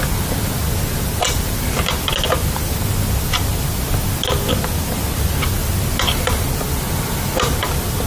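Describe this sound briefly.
Light, irregular metal clicks of a half-inch combination wrench being fitted onto a nut and turned in short strokes, a dozen or so in all, some in quick pairs.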